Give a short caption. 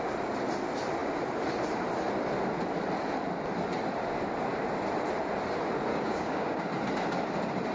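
New York City subway trains running through an underground station.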